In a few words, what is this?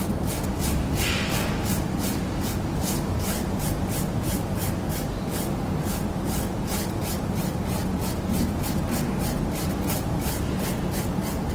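paintbrush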